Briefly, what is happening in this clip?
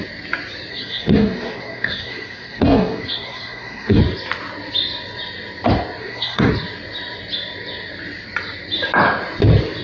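A rolling pin rolling out puff pastry dough on a counter.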